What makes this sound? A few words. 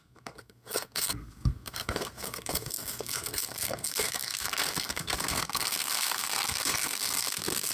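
plastic wrap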